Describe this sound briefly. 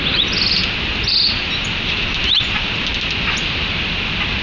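Tropical birds at a forest fruit feeder calling with scattered short chirps and whistled notes.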